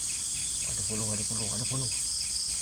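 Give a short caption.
Insects chirping in a steady high-pitched chorus.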